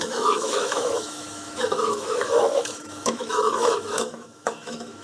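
A spoon stirring chicken pieces in a thin yogurt gravy in a metal pot, in repeated scraping strokes about once a second, with a few sharp clicks of the spoon against the pot.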